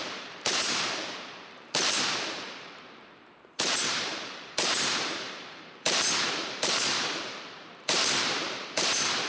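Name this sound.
rifle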